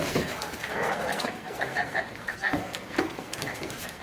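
Two dogs play-wrestling: soft, short whines and grumbles with claws clicking on a tiled floor.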